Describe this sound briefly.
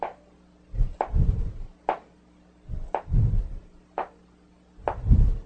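Chef's knife dicing carrot sticks into small cubes on a plastic cutting board.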